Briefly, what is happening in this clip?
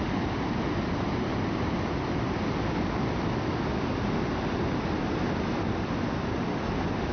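Low waterfall and river rapids: a steady, loud rush of water pouring over rock ledges, unchanging throughout.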